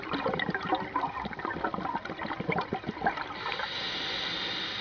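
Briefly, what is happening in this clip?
Scuba regulator breathing heard underwater.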